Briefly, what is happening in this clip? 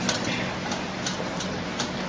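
Wooden spoon stirring a thick chicken stew in a metal pot, giving scattered soft clicks and taps over a steady low hum.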